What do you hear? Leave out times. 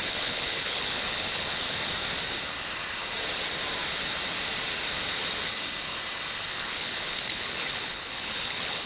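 Metal lathe running with its chuck spinning, a steady hiss with faint high tones.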